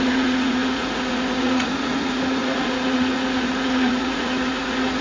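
Vitamix blender running at a steady speed, churning ice and frozen fruit in almond milk: an even motor hum over a dense whirring rush.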